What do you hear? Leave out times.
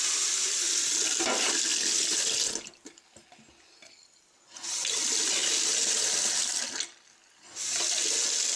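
Water running from a newly installed kitchen faucet into a stainless steel sink, turned on and off.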